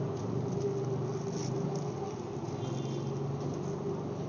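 A steady low mechanical hum over a background noise haze, with a few light clicks about one and a half seconds in.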